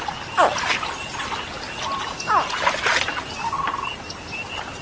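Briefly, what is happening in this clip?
Baby American alligators calling.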